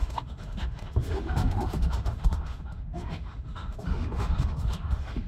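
Two dogs tugging at rope toys, panting and scuffling, with scattered short clicks over a low rumble.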